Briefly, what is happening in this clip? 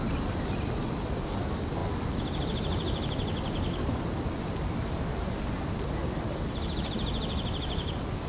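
Outdoor ambience.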